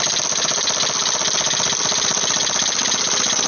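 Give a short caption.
Meccano toy steam engine running: a fast, even clatter of puffs and clicks from its small brass cylinder and moving parts.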